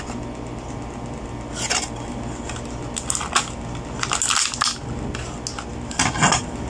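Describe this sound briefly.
Hard plastic toy makeup compact, strawberry-shaped, being handled and opened: sharp plastic clicks and fingernail taps in short clusters.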